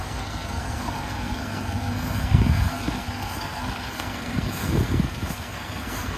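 A vehicle engine running with a steady low rumble, and a couple of dull thumps.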